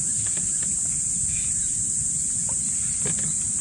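Steady high-pitched chorus of insects, with a low rumble beneath and a few scattered light knocks.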